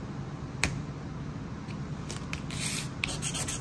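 Scratching the coating off a Texas Lottery scratch-off ticket: short rubbing strokes, thickest in the second half, with one sharp tick about half a second in.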